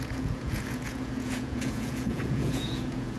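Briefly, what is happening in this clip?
Plastic packaging bags crinkling and rustling as they are handled inside a cardboard box.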